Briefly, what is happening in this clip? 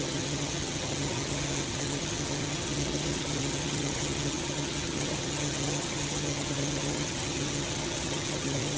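Steady rush of water from a waterfall and a small cascade, with no voices.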